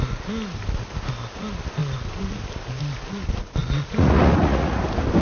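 Heavy rain pouring steadily while a man lets out short, repeated wailing cries. Near the end a loud thunderclap breaks in suddenly and rumbles on over the rain, the loudest sound here.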